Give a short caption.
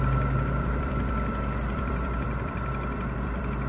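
Diesel locomotive D11H-357's engine running steadily with a deep rumble and a steady high whine, fading gradually as the locomotive moves away.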